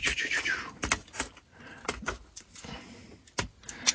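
Small LEGO plastic parts clicking and rattling as they are handled and snapped into place on a toy rover, a string of irregular sharp ticks with a brief rustle near the start.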